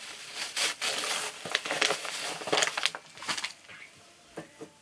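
Paper crinkling and tearing as a wrapped present is opened by hand, dense rustling for about three and a half seconds, then a few lighter rustles.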